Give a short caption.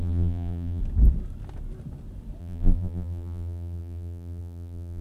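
Car cabin heard through a dashcam microphone while driving in heavy rain: steady low road and engine rumble with rain on the windshield, and scattered knocks and thumps.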